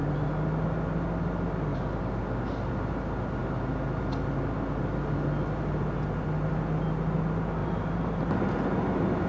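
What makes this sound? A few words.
fire engine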